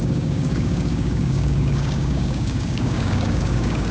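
Small boat's outboard motor running steadily at low speed, a low even hum.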